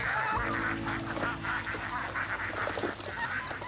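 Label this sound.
goose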